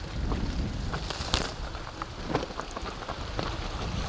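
Mountain bike riding down a rocky dirt trail: a steady rumble of wind and rolling tyres on the camera mic, with many quick clicks and rattles from tyres on loose stones and the bike, and a louder clatter about one and a half seconds in.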